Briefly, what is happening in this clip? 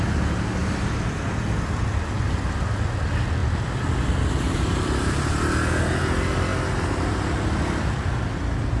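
Road traffic on a city street: cars and vans driving past with their engines running, a steady low rumble.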